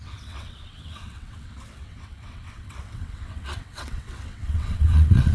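Steel knife blade scraping and shaving a dry wooden stick, a few short strokes about three and a half seconds in. A low rumble on the microphone grows louder near the end.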